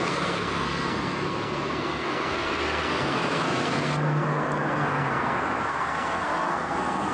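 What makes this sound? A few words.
police siren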